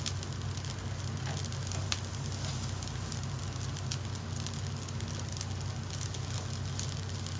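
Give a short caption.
Yaki-manju, skewered steamed buns glazed with sweet miso sauce, sizzling and crackling on a grill.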